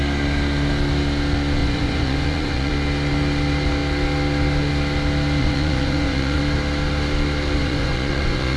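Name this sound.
boat engine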